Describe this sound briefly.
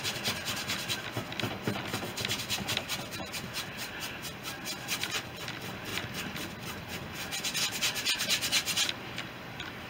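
Paintbrush scrubbing oil paint across a painting board in quick back-and-forth strokes.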